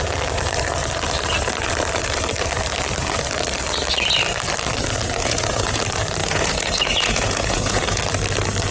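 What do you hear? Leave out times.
CC 204 diesel-electric locomotive engine running as the train creeps closer.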